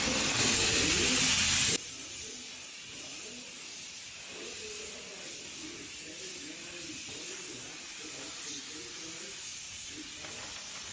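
Gravity-feed air spray gun spraying primer onto a truck panel: a loud, steady hiss of compressed air and atomised paint that cuts off suddenly about one and a half seconds in. After it only faint background noise remains.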